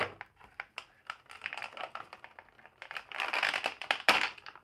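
Clear plastic bag crinkling and rustling as an action figure is worked out of it by hand, in irregular crackles that are loudest for about a second and a half from three seconds in.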